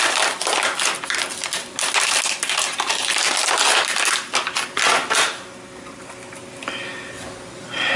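Anti-static shielding bag crinkling and crackling as it is opened and a small handheld oscilloscope is slid out of it; the crinkling stops about five and a half seconds in.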